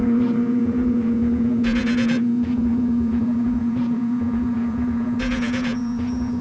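A steady low droning hum that slowly fades, with two short bright hissing swells about three and a half seconds apart.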